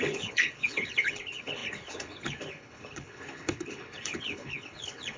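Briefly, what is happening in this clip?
Goslings peeping continuously, with many quick, high, downward-sliding chirps overlapping, and faint sharp taps as their bills peck and pull at a bunch of dill.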